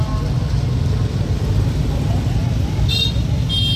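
Street traffic rumbling steadily, with a vehicle horn sounding and stopping about half a second in. Two short high-pitched beeps come about three seconds in, half a second apart.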